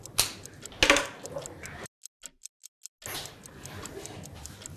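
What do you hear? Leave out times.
Quick, even ticking of a quiz answer timer, a clock ticking while the players race to write their answers.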